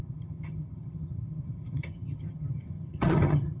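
A short, loud clatter about three seconds in as a metal foam eductor is handled at a fire engine compartment, over a steady low rumble.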